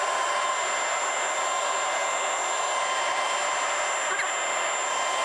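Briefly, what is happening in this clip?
Cordless 18 V wet/dry shop vacuum running at full suction, drawing loose sawdust up through its hose nozzle: a steady whine with several held tones.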